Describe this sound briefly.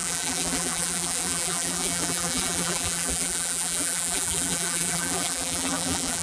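Engine running steadily to drive a grain auger, with shelled corn pouring from a grain truck into the auger hopper as a steady rush over the engine.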